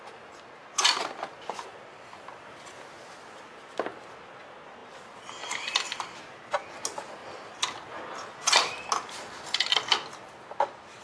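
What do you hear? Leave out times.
Scattered clicks, taps and short scrapes of hands handling plastic parts at a riding mower engine's oil fill during an oil change, irregular and sharp.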